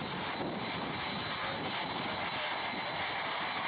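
Boeing 787-8 Dreamliner's twin turbofan jet engines at climb power as the airliner climbs away after takeoff: a loud, steady jet roar with a thin, steady high whine.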